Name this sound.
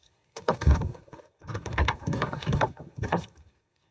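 fishing net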